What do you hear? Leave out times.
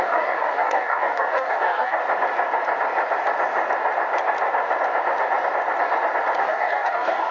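Garden-scale (G-scale) model train running along its track, heard from on board: a steady hum of its electric motor and gears, with the wheels rolling on the rails.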